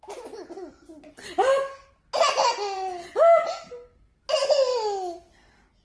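Baby laughing: softer babbling sounds at first, then several louder, high-pitched bursts of laughter, each falling in pitch.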